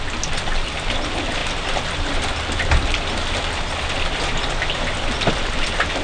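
Steady rain falling, an even hiss dotted with scattered drops ticking on hard surfaces.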